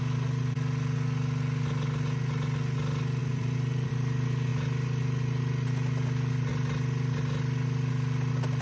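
Portable generator engine running steadily at a constant speed, cutting in suddenly just after the start. A few faint clicks come in the last few seconds.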